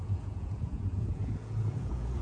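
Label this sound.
outboard motor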